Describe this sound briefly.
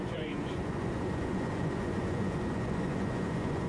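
Refrigeration condensing unit running: the 20 HP Copeland compressor and condenser fan make a loud, steady hum with a steady whine over it. The compressor is on a test run with fresh POE oil after conversion from R22 to R407C, run to see whether its oil returns to the crankcase.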